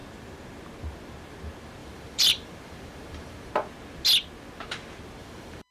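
Young hand-raised sparrow chirping: a few short, high chirps, the two loudest about two seconds apart, over a steady hiss from the old VHS tape.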